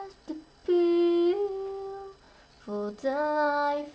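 A young female voice singing unaccompanied: long held wordless notes, each stepping a little in pitch, with short breaks between them, in a small room.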